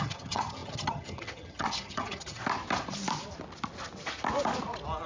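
A one-wall handball rally: the small rubber ball slapped by players' hands and smacking off the concrete wall and court, an irregular string of sharp slaps and bounces.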